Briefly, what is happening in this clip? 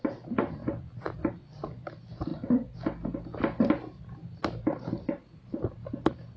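Handling noise from the recording phone being gripped and repositioned: irregular clicks, taps and rubbing, with a few sharper knocks.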